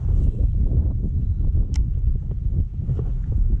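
Wind rumbling steadily on the microphone, with one sharp click about two seconds in.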